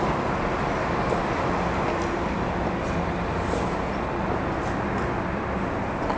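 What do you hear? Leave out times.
Steady road traffic noise, an even low rumble, with a few faint clicks scattered through it.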